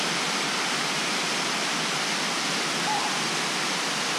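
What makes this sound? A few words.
waterfall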